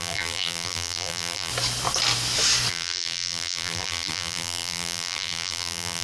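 A toddler sucking and swallowing milk from a baby bottle: faint, scattered wet clicks and smacks from the nipple and mouth, with a soft breathy hiss about two and a half seconds in, over a faint low hum.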